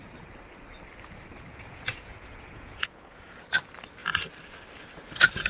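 A faint steady hiss with a few sharp, scattered clicks and snaps, which come louder and closer together near the end.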